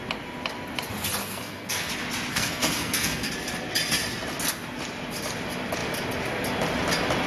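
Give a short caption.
Automatic roll wire mesh welding machine running, with many sharp metallic clicks and knocks over a steady mechanical din, and a few heavier thuds.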